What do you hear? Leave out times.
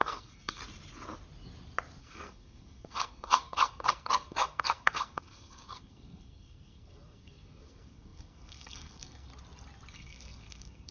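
Hand bread-making at a wooden bowl.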